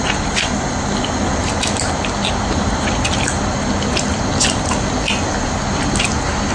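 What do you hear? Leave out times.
A person eating instant noodles with chopsticks: faint chewing, with scattered light clicks over a steady low hum.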